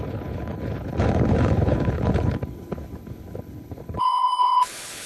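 Wind buffeting the microphone and road noise from a moving motorcycle. About four seconds in, a loud, steady beep cuts in for about half a second, followed by a short burst of static hiss.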